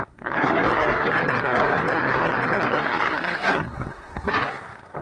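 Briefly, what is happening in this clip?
Wind rushing over the microphone of a goggle-mounted camera on a downhill ski run, with skis scraping packed snow; it surges louder in long stretches as speed builds.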